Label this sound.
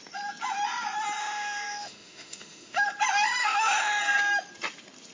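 rooster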